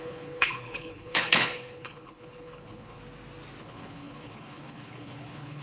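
Electric motor's rebuilt rotor spun by hand, humming and fading as it coasts down, with a few sharp knocks from handling the motor, the loudest about a second in. Near the end a steady hum rises again as the rotor is turned once more.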